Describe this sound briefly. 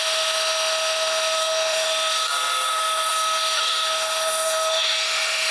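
A few clicks and knocks as an aluminium disc is clamped in a four-jaw lathe chuck.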